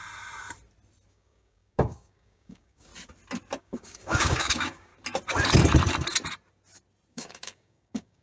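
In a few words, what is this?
pull starter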